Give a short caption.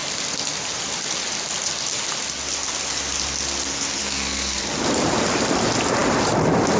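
Steady rainfall hissing.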